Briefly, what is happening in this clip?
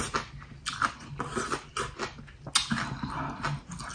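Close-up chewing of bibim jjolmyeon, chewy cold noodles mixed with leafy greens and kimchi, as an irregular run of short crunching and wet clicking bites.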